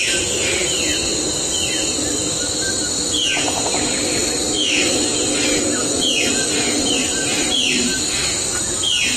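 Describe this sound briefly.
Tropical forest ambience: a steady high-pitched insect drone.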